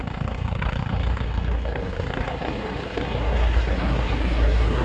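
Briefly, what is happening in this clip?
Eurocopter EC135 P2 twin-turbine rescue helicopter flying low overhead, its rotor beating loudly.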